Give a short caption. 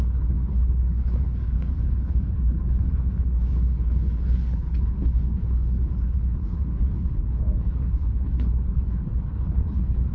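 Steady low rumble of a moving train heard from inside the passenger car, with faint scattered clicks over it.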